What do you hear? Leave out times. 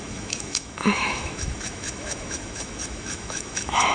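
A mushroom knife's brush and blade working over a freshly picked wild mushroom.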